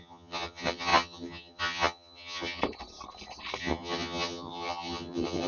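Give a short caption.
Scissors snipping through a gold glitter sheet, a run of short, irregular cuts.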